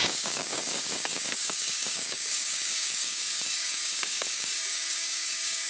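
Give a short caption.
Electric angle grinder with an abrasive disc grinding a steel blade, a loud, dense grinding noise with sparks flying.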